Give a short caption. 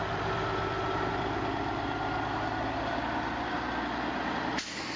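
Diesel engine of an American long-nose truck with open exhaust stacks, pulling away and running through its gears, with a faint whine that slowly rises in pitch.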